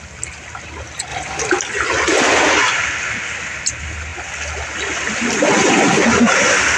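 Small sea waves washing onto a rocky shore: two swells of rushing water, the first building about one and a half seconds in and the second near the end.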